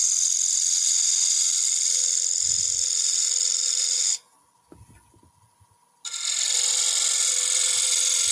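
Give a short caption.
Turning gouge cutting into a spinning wooden blank on a wood lathe, most likely oak, with shavings coming off.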